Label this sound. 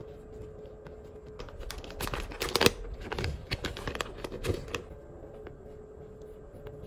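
plastic bag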